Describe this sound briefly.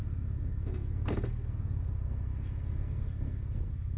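2009 Mitsubishi Eclipse GT's 3.8-litre V6 exhaust while driving.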